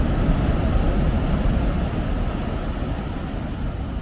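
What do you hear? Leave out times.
Rough Atlantic surf breaking against a rocky shore.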